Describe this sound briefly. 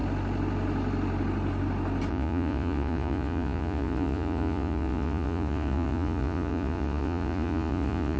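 Tracked combine harvester's diesel engine running steadily at an even speed while the machine crawls down steel loading ramps off a truck.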